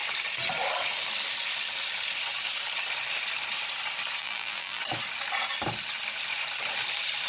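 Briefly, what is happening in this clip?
Steady hiss of oil frying, with a few sharp knocks of a spatula against a china plate.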